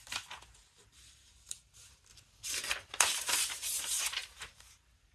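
Sheets of patterned craft paper and white card rustling and sliding against each other as they are lifted and shuffled. There is a short rustle about halfway through, then a longer one lasting a second or two.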